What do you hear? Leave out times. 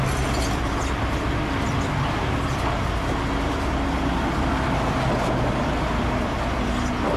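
Steady road-traffic noise from vehicles passing on the highway.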